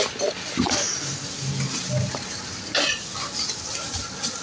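Small kitchen knife shaving thin slices off a knob of ginger held in the hand: quiet cutting and scraping, with a few sharp clicks, just before a second in and again near three seconds.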